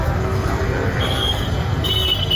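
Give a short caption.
Busy street traffic: a steady rumble of passing engines.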